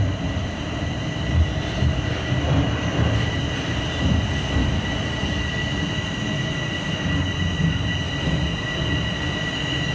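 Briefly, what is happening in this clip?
Bombardier Toronto Rocket subway train pulling into the station.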